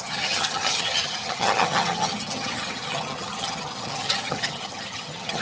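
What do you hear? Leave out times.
Wooden spoon stirring and scraping bone-in mutton through thick, oily masala in a stainless steel pot as it fries, with the wet gravy sizzling and irregular knocks of the spoon against the meat and pot.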